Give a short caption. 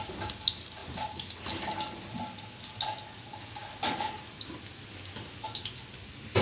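Potato patties frying in oil in a pan: a steady sizzle with crackles, and a slotted spatula scraping and knocking against the pan as the patties are turned.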